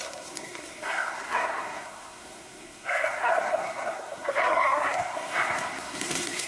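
West Siberian Laika hunting dog barking in several bouts, with a short lull about two and a half seconds in: the bay of a laika working a moose.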